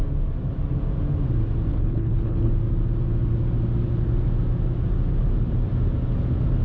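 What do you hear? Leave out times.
2021 VW Passat 2.0 TDI four-cylinder turbodiesel (122 hp) accelerating hard, heard from inside the cabin over road and tyre noise.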